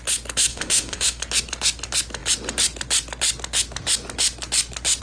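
A grooming brush raked quickly and repeatedly through a timberwolf's thick shedding coat, pulling out loose winter undercoat. It makes dry, scratchy strokes, about three or four a second, in an even rhythm.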